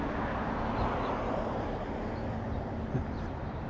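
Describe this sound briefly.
Road traffic on a multi-lane street: a steady wash of passing cars' tyre and engine noise.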